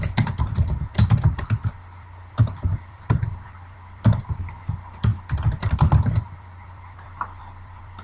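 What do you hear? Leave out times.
Typing on a computer keyboard.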